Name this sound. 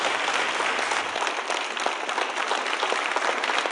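audience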